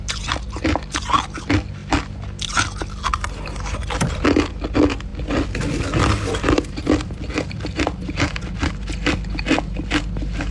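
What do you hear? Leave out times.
Fluffy freezer frost being bitten and chewed.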